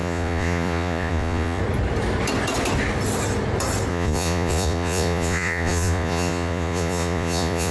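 A long steel slotted ladle scraping and tapping against a metal kadai to clear out roasted semolina, with repeated sharp scrapes and knocks from about two and a half seconds in. A steady low rumble runs underneath.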